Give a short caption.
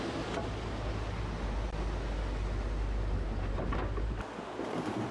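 Excavator working at a stream: a steady low rumble.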